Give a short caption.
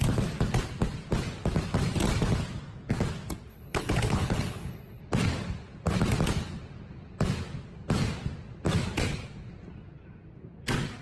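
A fireworks finale of 2.5-inch salute shells going off in a rapid barrage of sharp bangs.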